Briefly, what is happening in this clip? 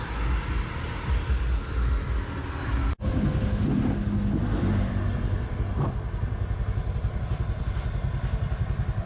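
Road traffic passing close by: several vehicles go by one after another, each swelling and fading, over a steady low rumble.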